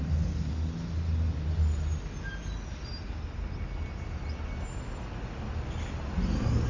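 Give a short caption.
City street traffic.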